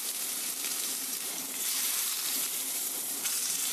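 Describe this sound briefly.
Chicken leg pieces sizzling as they shallow-fry in hot oil in a nonstick kadai, with light ticks and scrapes of a fork as the pieces are turned over.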